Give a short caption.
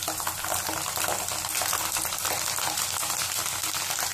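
Peeled garlic cloves tipped into hot oil with mustard and cumin seeds, sizzling and crackling densely and steadily as they fry: the tempering stage of a pickle.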